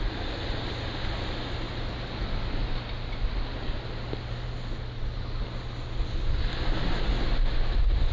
馬祖村, Nangan Township - sound of the waves
sound of the waves